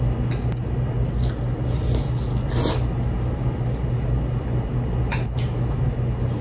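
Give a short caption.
Close-miked chewing of a bite of air-fried chicken wing, with a few soft mouth and utensil clicks, over a steady low hum.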